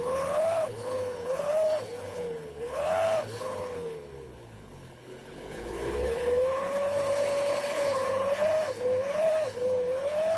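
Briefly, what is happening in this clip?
Mitsubishi L300 pickup with a triple-pipe 'srigala' (wolf) whistle exhaust, giving a loud howling tone whose pitch follows the revs. It holds steady, slowly climbing, for about half the time.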